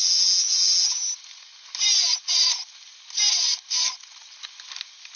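Ryobi R18PD7 18 V cordless drill boring into a wooden board with a long wood bit. The motor whines steadily for about a second and a half, then comes in four short trigger bursts in two pairs, about two seconds in and near four seconds.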